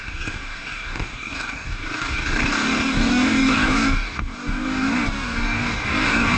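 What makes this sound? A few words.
dirt bike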